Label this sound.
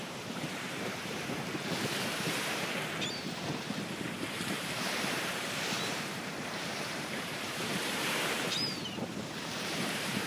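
waves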